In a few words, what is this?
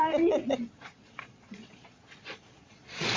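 palm leaves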